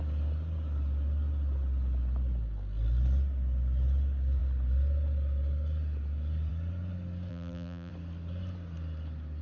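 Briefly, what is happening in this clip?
Land Rover diesel engine working hard under load as the off-roader climbs a muddy hill track, its revs rising and falling.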